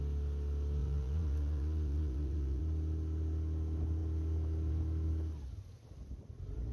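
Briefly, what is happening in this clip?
9.9 hp outboard motor on a jon boat opened up from idle to full throttle.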